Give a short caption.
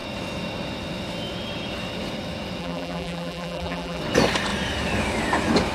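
SMRT C151 train coming to a stop at a platform.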